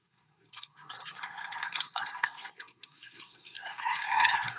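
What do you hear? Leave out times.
Wire whisk beating batter in a glass bowl.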